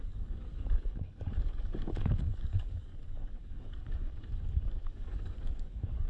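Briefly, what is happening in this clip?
Mountain bike descending a dirt and gravel trail at speed, with wind buffeting the microphone as a steady low rumble. Frequent sharp knocks and rattles come from the bike as it hits bumps.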